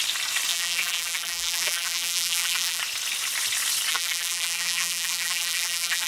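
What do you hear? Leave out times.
Chicken pieces frying in hot oil in a cast-iron pan under a cast-iron grill press: a steady sizzle with fine crackling pops throughout.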